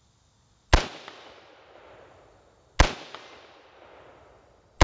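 Three rifle shots from a BCM AR-15 fitted with a hammer comp muzzle brake, about two seconds apart, each followed by a long rolling echo and a faint tick a moment later.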